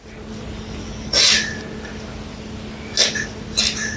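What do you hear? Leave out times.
A few short hisses from an aerosol spray can through a straw nozzle, sprayed at a stuck nut.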